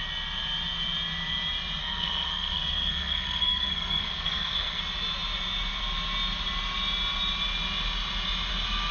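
English Electric Lightning's twin Rolls-Royce Avon turbojets running, heard from inside the cockpit: a loud, steady jet whine with several high tones that drift slowly in pitch, over a low rumble.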